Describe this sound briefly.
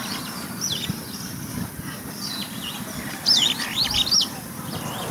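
Small wild birds calling.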